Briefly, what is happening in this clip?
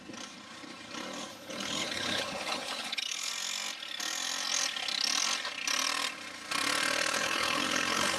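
Side-by-side UTV engines revving hard on a dirt hill climb.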